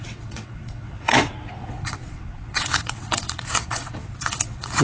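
Plastic packaging and a stack of photocards being handled: one sharp click about a second in, then a run of light clicks and crinkles as the cards are taken out and shuffled in the hands.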